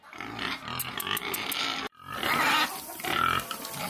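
Several pigs grunting at close range in short, repeated bursts, with an abrupt break about two seconds in.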